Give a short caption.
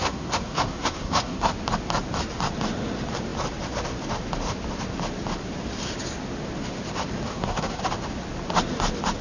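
Staedtler triplus 0.3 mm fineliner tip scratching on paper in many quick, short hatching strokes.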